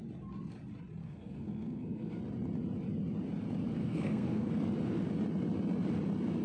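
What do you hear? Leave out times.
Cabin noise of a jet airliner touching down and rolling out.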